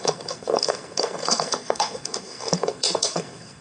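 Irregular light clicks and scratches of a plastic hook and rubber loom bands catching and snapping on the pegs of a plastic loom, a few a second.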